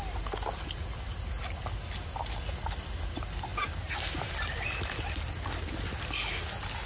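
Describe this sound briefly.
Steady high-pitched drone of forest insects, with scattered light clicks and rustles and a few short high chirps over it.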